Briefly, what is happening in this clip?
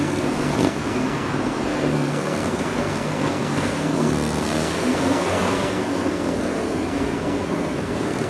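Motorcycles riding the vertical wooden wall of a Wall of Death, their engines running continuously with the note rising and falling as they circle.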